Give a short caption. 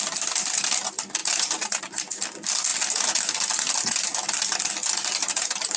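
Plastic layers of a stickerless 3x3 speed cube being turned fast by hand: a dense run of rapid clicks and clacks.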